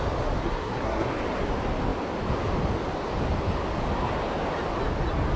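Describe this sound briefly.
Wind blowing across the microphone, with a steady rush of surf breaking on a beach.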